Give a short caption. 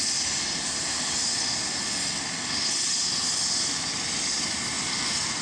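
Air-ambulance helicopter on the ground with its turbine engines running: a steady, loud, high-pitched rushing whine.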